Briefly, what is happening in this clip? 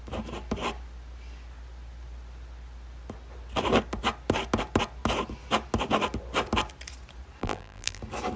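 Pen writing on paper in quick, irregular scratching strokes.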